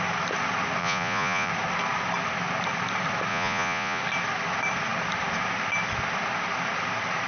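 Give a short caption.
Metal spoon and miniature steel pots clinking and tapping against each other as rice is tipped in and stirred: about a dozen light, sharp clinks, some with a short high ring. A steady background noise runs underneath.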